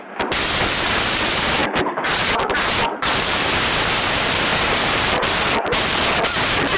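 Loud, harsh static-like noise with several brief dropouts, typical of an overloaded recording.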